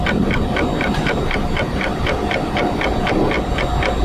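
Steady clock ticking, about four even ticks a second.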